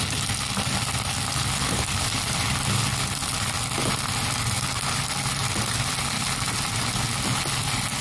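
Thick cornflour-thickened Manchurian sauce bubbling and sizzling in a pan as fried vegetable Manchurian balls are added, with scattered light clicks and a louder knock near the end. A low steady hum runs underneath.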